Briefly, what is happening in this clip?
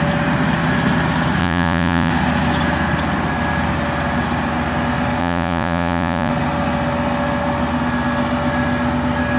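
Diesel engine of a Hamm 311D padfoot vibratory roller running steadily under light load as it works across loose soil, a continuous engine note with a few held tones.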